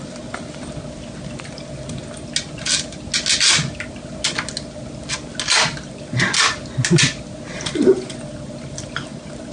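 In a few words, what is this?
puppy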